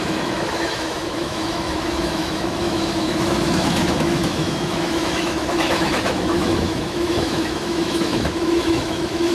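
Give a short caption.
Loaded covered hopper cars of a freight train rolling past close by.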